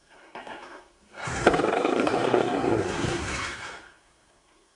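After a few light clicks, a freshly primed Ski-Doo snowmobile's two-stroke engine catches, runs loudly for about two and a half seconds and dies, a stall the owner puts down to stale gas.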